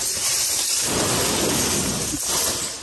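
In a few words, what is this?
elephant trunk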